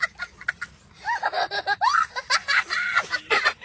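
A young child laughing hard: quick high-pitched bursts of laughter, then from about a second in longer laughs that glide up and down in pitch.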